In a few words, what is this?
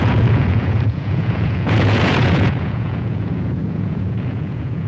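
explosion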